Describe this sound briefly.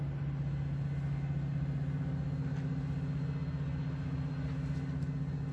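Metra diesel passenger locomotive idling at a standstill, a steady low drone that holds even throughout.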